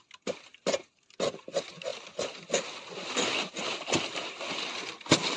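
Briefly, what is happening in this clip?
Sickle blade chopping and scraping at a green palmyra palm leaf stalk: an irregular series of sharp cuts with rough scraping and rustling of the fibrous stalk between them.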